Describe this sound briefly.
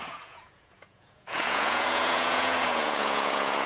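Corded rotary hammer drill with a long masonry bit boring through a brick, its motor running steadily.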